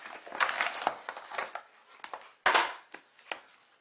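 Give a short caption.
Cardboard hockey card boxes being opened and handled.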